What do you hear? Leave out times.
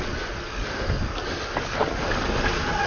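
Wind buffeting the camera microphone during a mountain-bike descent, over the rumble and knocks of the tyres and bike on the rough trail.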